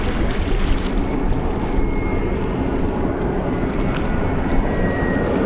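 Airliner jet engines rumbling loudly and steadily, with a faint high whine that slides slightly lower in pitch in the second half.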